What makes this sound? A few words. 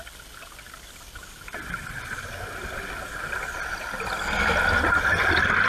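scuba bubbles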